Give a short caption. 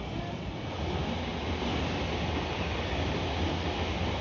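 A JR Central 383 series electric multiple unit passing through the station at speed.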